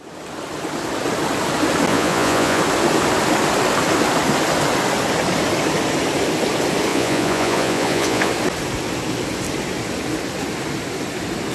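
Steady rush of running water, like a forest stream, fading in at the start, with a single faint click about eight seconds in.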